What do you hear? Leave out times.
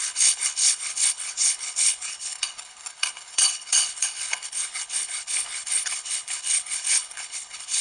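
A garlic clove rubbed quickly back and forth on a metal rasp zester, a steady scratchy grating with a few sharp clicks.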